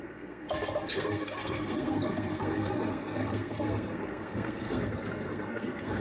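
Hot liquid agar medium poured from a cup through a funnel into a glass wine bottle, a steady splashing, gurgling stream that starts about half a second in.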